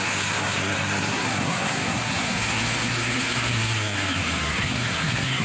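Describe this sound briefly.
Car engines humming steadily over a constant hiss of traffic and water as cars drive through a flooded street.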